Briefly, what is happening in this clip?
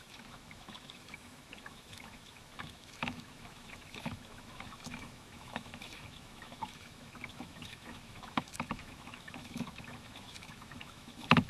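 Kayak being paddled on calm water: quiet paddle strokes with scattered sharp knocks and clicks at irregular intervals.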